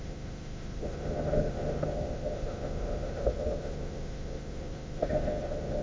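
Scuba diver's exhaled bubbles gurgling out of the regulator underwater: one long exhale, then a second one starting near the end, over a steady faint hum.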